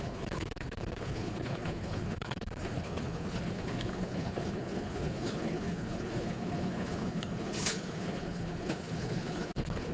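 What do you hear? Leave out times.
Scania K280UB bus under way, heard from inside the cabin: its 9.3-litre five-cylinder Scania DC9 diesel running through the ZF Ecomat automatic gearbox, over a steady rumble of road and tyre noise, with scattered rattles and knocks from the body.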